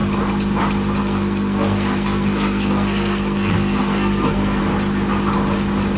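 Aquarium equipment running: a steady low electrical hum with irregular soft water drips and plops, a couple a second.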